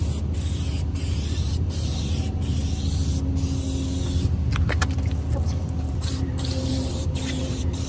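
Aerosol spray can hissing in a series of short bursts with brief pauses, a longer pause near the end, as clear coat is sprayed onto a car's lower body panel.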